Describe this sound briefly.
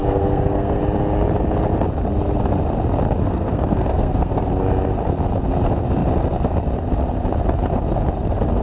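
BMW R1200GS Adventure's boxer twin running through an SC Project GP aftermarket exhaust at highway speed, under heavy wind noise.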